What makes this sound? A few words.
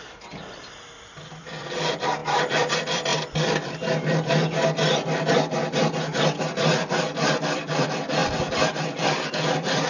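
wire brush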